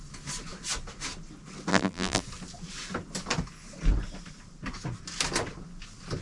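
Irregular knocks, clicks and rattles of things being handled in a small enclosed space, with one heavier thud about three and a half seconds in.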